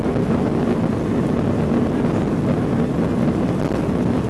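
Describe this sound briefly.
Cabin noise of a Boeing 737-700 in its climb, heard from a seat by the wing.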